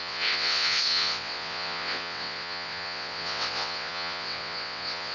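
A steady high insect trill that turns into an even pulsing in the second half. A brief rustle and scrape of handling comes about half a second in, where a fish is being worked onto a bamboo skewer over leaves.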